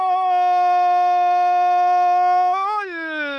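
A football commentator's long held "gooool" goal call, one loud steady high note that slides down in pitch about two and a half seconds in before he goes back to talking.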